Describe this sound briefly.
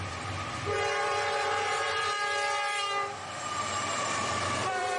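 Diesel freight locomotive's air horn sounding as it passes.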